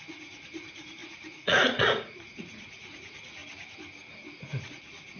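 A person coughs twice in quick succession, about one and a half seconds in.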